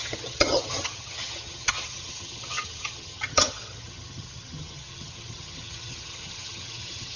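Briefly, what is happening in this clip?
Mutton pieces in masala sizzling as they fry in an iron kadai, with a steel spatula scraping and knocking against the pan in repeated stirring strokes.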